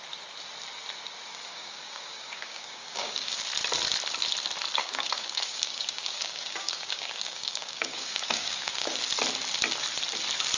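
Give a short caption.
Hot oil sizzling and crackling as green chillies, curry leaves and garlic fry in a pot, with a wooden spatula stirring.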